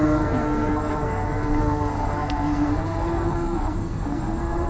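Small motor of a remote-control toy boat whining as the boat runs across the water; the whine starts abruptly and steps up a little in pitch partway through.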